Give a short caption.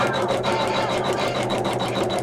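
Computerized embroidery machine stitching out a design: a rapid, steady run of needle strokes.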